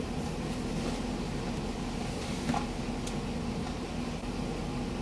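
Car engine idling, heard from inside the cabin: a steady low hum, with a faint click about two and a half seconds in.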